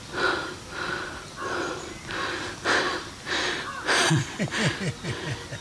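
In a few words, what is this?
footsteps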